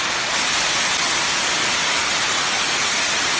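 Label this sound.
water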